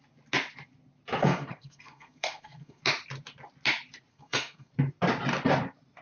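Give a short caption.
A cardboard hockey-card box being opened and hard plastic card cases handled. Scattered clicks, taps and short scrapes.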